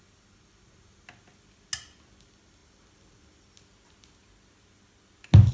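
Dual 1214 turntable running its automatic start cycle: a faint tick, then a sharper click about one and a half seconds in as the mechanism lifts and swings the tonearm. Near the end comes a loud, low thump as the stylus of the Shure M75 cartridge sets down in the record's lead-in groove.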